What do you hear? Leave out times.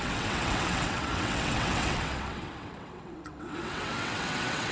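Cooler Master Jet 4 CPU cooler fan running with a loud air rush.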